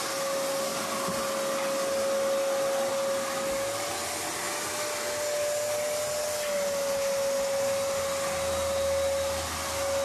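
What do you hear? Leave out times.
Electric vacuum cleaner running steadily, a high motor whine over a rush of air.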